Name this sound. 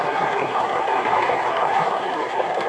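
forklift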